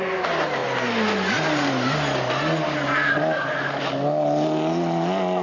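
Rally car engine at high revs. Its pitch falls as the car brakes into the bend, jumps up sharply about one and a half seconds in on a downshift, then holds and climbs again as the car accelerates out of the corner.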